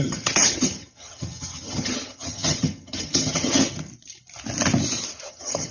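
Cardboard carton being opened by hand: the taped corners are slit and a flap is pulled back, in irregular bursts of scraping and rustling, with a sharp crackle about half a second in.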